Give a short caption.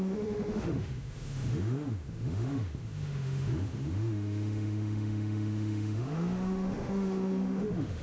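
Jet ski engine under way on open water.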